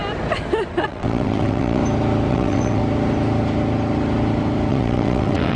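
Steady droning hum of a parked jet airliner on the apron, with a low whine on top. It starts suddenly about a second in and cuts off just before speech near the end.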